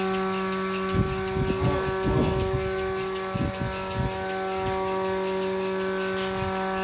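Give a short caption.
Mini milking machine's vacuum pump motor running with a steady hum while the teat cups are on a cow.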